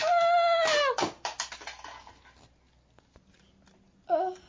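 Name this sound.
child voice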